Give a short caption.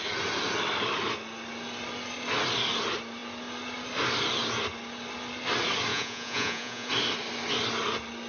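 Vintage 1976 Hoover Dustette 2614B hand-held vacuum cleaner switched on and run over carpet: a steady motor hum under a rush of air that swells and dips repeatedly as the nozzle is worked.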